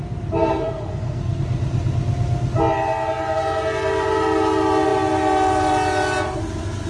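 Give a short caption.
Freight train passing a grade crossing: diesel locomotive horn blowing several blasts.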